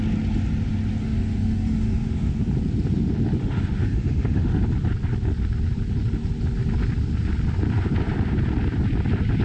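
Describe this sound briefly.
Motorboat engine revving up as the boat gets under way.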